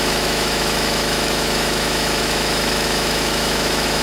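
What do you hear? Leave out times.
Lister Petter AD1 single-cylinder diesel engine driving a 5 kVA generator, running steadily at 3000 rpm.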